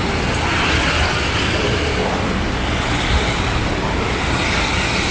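Steady city ambience dominated by a low, even rumble of road traffic.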